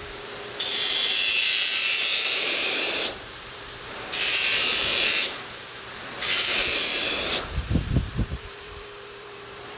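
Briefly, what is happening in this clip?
Pedestal polisher fitted with a large wire wheel, stripping paint off a metal hood moulding strip in repeated passes.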